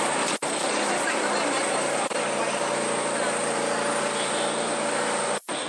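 Street traffic noise with a steady engine drone from a motor vehicle, a low hum with a higher tone above it, which cuts out briefly near the end.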